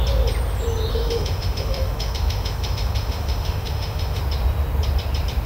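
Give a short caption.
Woodland songbirds singing.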